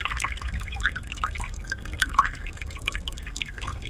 Eichepark, Berlin, Deutschland - river Wuhle, water flow, aircraft
sound of the river Wuhle, about 1km after its source. departing aircraft crossing from th east.
(SD702, AT BP4025)
Berlin, Germany, 28 March 2015, ~17:00